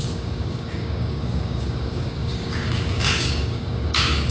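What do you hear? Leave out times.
Small plastic tile spacers or levelling clips clicking and clinking against glazed ceramic floor tiles as they are handled along the tile joints, about a dozen light clicks at irregular intervals, over a steady low hum.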